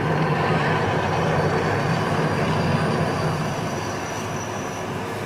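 Mirage volcano eruption show: a loud, steady rumbling roar that starts to fade about two and a half seconds in as the eruption dies down.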